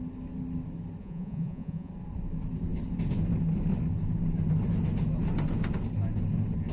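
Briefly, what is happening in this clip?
Inside a Pesa Fokstrot 71-414 tram running along the line.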